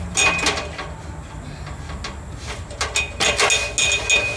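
Aluminium extension ladder clanking: a couple of metallic knocks with a short ring near the start, then a quick cluster of them about three seconds in.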